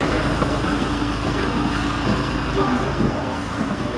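Fire engine's engine running steadily, a low hum.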